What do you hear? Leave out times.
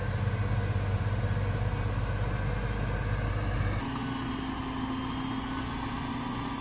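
Caterpillar D7R crawler dozer's diesel engine running steadily as the machine tracks away, slowly growing fainter.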